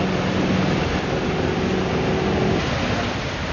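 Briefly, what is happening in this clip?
Heavy rain pouring down onto a road, a loud, even hiss.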